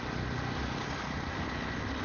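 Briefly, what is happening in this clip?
Motorcycle being ridden in city traffic.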